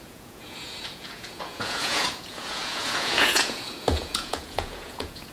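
Rustling, then a run of light clicks and taps in the last second and a half, as cilantro and onions are taken by hand from their container and sprinkled onto tacos.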